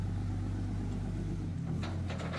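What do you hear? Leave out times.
Ram dually pickup truck's engine running and pulling, its pitch shifting in steps as it works.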